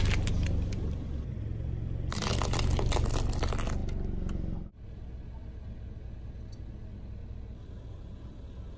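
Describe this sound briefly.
Car tyre rolling over and crushing objects, in several separate crushes joined by abrupt cuts.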